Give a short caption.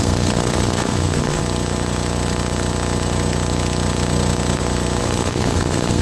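Steady hiss with a low electrical hum and a thin high whine: the noisy soundtrack of an old VHS tape recording.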